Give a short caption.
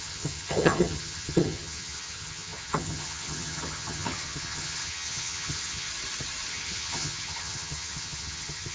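Cheese sizzling as it melts in a hot frying pan, stirred and scraped with a metal spoon, with a few sharp taps of the spoon against the pan.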